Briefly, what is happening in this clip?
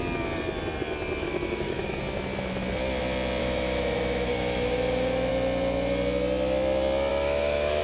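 Yamaha YZF-R1's crossplane inline-four heard from onboard, with heavy wind rush.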